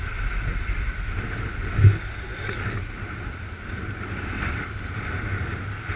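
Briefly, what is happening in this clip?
Skis sliding and scraping over packed snow with wind rushing over a helmet-mounted microphone, broken by a few sharp knocks, with faint voices in the background.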